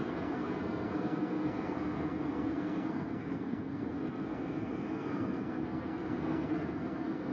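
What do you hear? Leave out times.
Steady low rumble of a harbour tug's diesel engines running under load while towing a ship with a failed engine through a lock.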